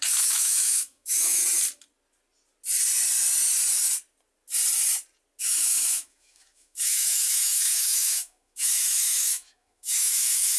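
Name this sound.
spray paint can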